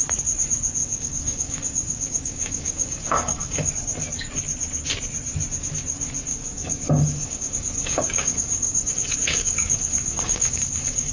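Wooden rolling pin rolling and knocking on a marble board as momo dough is rolled out, with a few light clicks and one sharp knock about seven seconds in. A cricket trills steadily and high-pitched throughout.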